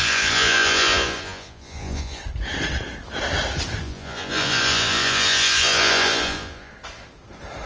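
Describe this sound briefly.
Steel floor jack rolled and scraped across a concrete shop floor.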